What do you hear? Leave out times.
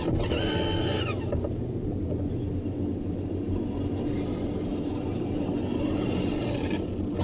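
Electric trolling motor on a fishing boat humming steadily.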